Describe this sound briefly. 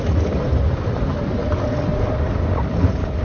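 Vehicle driving, its engine a steady low rumble.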